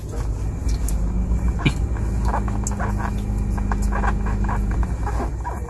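Plastic packaging crinkling and clicking as a takeaway drink cup and its tight lid are handled, over a steady low hum in the car cabin.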